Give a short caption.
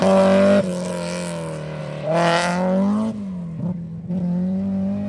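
Rally cars at speed one after another, engines revving high and dropping in pitch again and again through gear changes and lifts.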